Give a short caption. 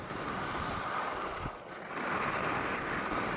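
Skis scraping over hard-packed groomed snow.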